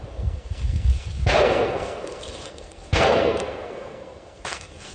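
Pietta reproduction 1862 Dance .44 cap-and-ball revolver firing three shots, loaded with Pyrodex black-powder-substitute pellets. The shots come roughly two seconds apart, the last near the end, and each is followed by an echo that dies away over about a second.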